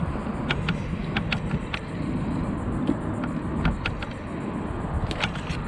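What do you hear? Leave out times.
A steady low rumble of traffic on the bridge overhead.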